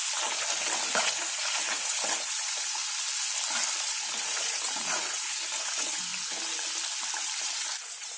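Spice paste sizzling in hot oil in a metal kadai: the masala is being fried down, with a slotted metal spatula stirring and scraping it across the pan a few times.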